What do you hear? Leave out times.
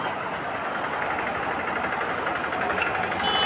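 Floodwater rushing across a street, a steady noise.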